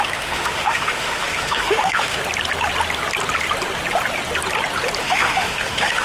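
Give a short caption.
A small stream of water flowing steadily, a continuous gentle rush dotted with many small gurgles and splashes.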